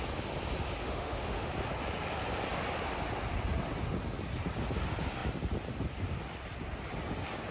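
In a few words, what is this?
ocean waves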